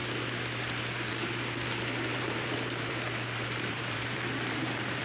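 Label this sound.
model train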